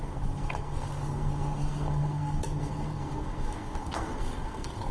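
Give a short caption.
Bicycle ridden along a paved trail: steady wind and tyre rumble on the handlebar-mounted mic, with scattered sharp clicks and knocks from bumps.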